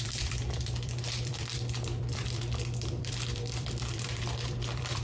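Plastic candy bag crinkling and tearing as it is pulled open by hand, a dense run of small crackles.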